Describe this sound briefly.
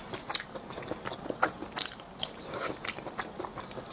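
Plastic vacuum-sealed snack packet of small roasted eggs crinkling and being torn open.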